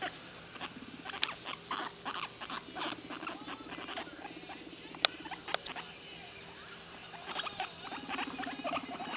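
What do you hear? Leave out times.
Guinea pigs vocalizing at close range.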